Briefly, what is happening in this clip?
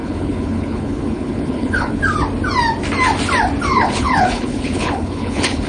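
A puppy whimpering.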